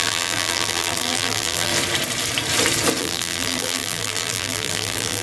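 Vegetable fritter batter sizzling in hot oil in the cups of a metal apem mold: a steady crackling sizzle that starts as the batter goes in.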